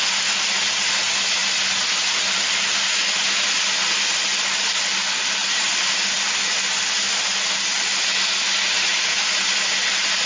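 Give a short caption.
Chicken thighs sizzling steadily in a dry, oil-free frying pan on high heat, with a steady low hum underneath.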